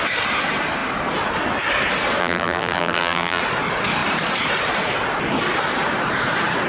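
Ice hockey rink noise during a scrimmage: a steady wash of skates scraping and sticks on the ice. About six and a half seconds in, one short referee's whistle blast sounds.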